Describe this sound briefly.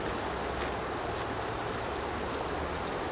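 A river's water rushing steadily over rocks.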